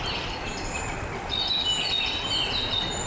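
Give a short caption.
Steady rush of flowing water, with many songbirds chirping and singing over it in short, overlapping phrases.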